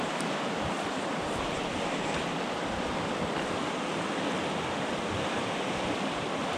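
Fast-flowing mountain river running over rapids: a steady, even rush of white water.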